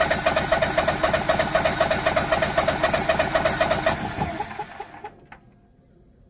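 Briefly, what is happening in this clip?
Generac 20kW LP standby generator's engine being cranked by its starter.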